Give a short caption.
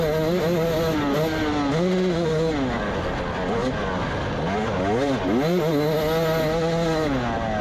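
Off-road racing motorcycle engine heard from on board, revving up and dropping off over and over.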